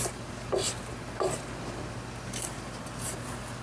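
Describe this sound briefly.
Rubber spatula scraping frosting off the sides of a stainless steel stand-mixer bowl.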